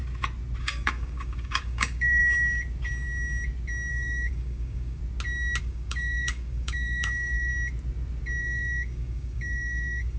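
Ghost Controls wireless keypad being reset: a few plastic clicks as the battery is seated in its case, then the keypad's beeper gives three steady high beeps on power-up. Three short, quick beeps follow as the program button is pressed three times, then a further run of longer beeps as the keypad signals its factory reset.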